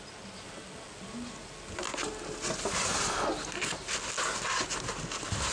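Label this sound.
carving knife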